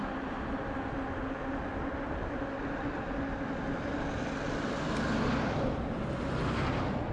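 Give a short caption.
Riding an electric fat bike along a road: wind on the microphone and a steady hum from the bike that slowly drops in pitch as it slows.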